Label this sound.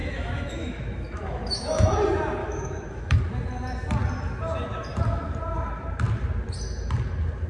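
basketball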